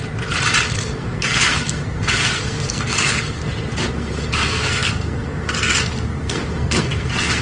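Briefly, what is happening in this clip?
Gravel being raked and shovelled by hand: a run of short crunching, scraping strokes.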